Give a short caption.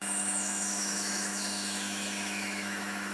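An electric power tool's motor running at a steady speed with a steady hum.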